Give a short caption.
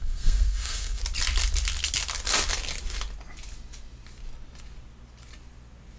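Shiny foil wrapper of a baseball trading-card pack being torn open and crinkled in the hands.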